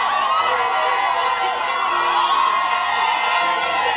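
A large crowd cheering and shouting, many voices overlapping without a break.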